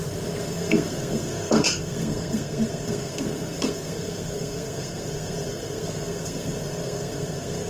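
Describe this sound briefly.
Chicken pieces frying gently in a nonstick frying pan with a low steady sizzle.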